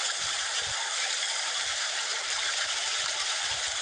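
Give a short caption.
Shallow stream water rushing and splashing steadily through a stone fish-trap wall and its spout.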